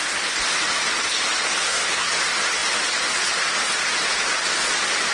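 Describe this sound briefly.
Heavy monsoon rain pouring down in a steady, even hiss.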